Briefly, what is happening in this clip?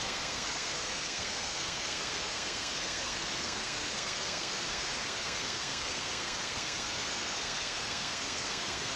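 Loud, steady static hiss that cuts in abruptly and drowns everything else, with no voice heard through it: the webcam's audio has broken down into noise.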